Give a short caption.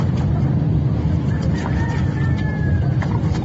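Splashes and drips of pond water as a mesh shrimp trap and a scoop net are lifted and handled.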